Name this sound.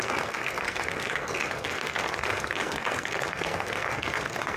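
audience applause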